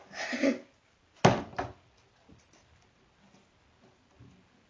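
A short rustling noise, then a sharp thump on the tabletop about one and a half seconds in, followed quickly by a lighter knock, as a plastic cup of slime is handled on a wooden table; after that only faint small handling sounds.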